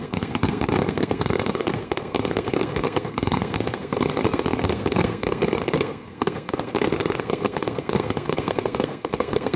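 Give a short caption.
Fireworks display.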